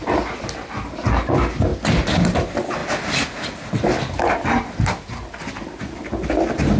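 A dog playing with a ball on a carpeted floor: irregular scuffles and knocks, mixed with short, faint noises from the dog.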